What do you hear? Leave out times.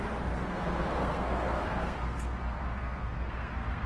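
Steady road traffic noise.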